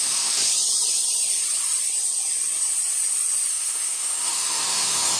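Dry ice blasting gun blowing a steady high hiss of compressed air and dry ice pellets onto a car floor carpet, cutting off abruptly near the end.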